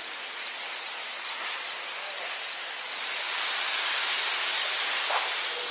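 Insects chirping outdoors in a steady rhythm, a few chirps a second, with a denser, louder high trill joining about halfway through.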